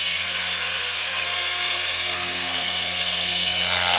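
ALIGN T-Rex 500 Pro DFC electric RC helicopter flying: the high whine of its 500MX brushless motor and drive gears over the steady hum of the spinning rotor. It grows louder near the end.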